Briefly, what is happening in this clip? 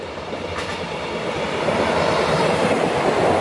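A eurobahn Talent multiple unit comes out of a tunnel and runs past close by, its wheels rumbling on the rails with a few sharp clacks over rail joints.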